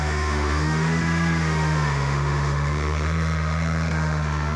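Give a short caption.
Suzuki RM-Z450 single-cylinder four-stroke engine with an Akrapovič exhaust, held at high revs with the pitch wavering slightly through a rear-tyre burnout.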